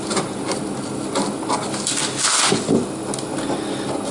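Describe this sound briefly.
Light handling sounds: a pen scratching along masking tape on a plastic mudguard.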